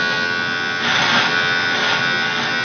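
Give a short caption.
Electric shaver buzzing steadily as it is worked through a thick beard, with irregular crackles as it cuts the hair.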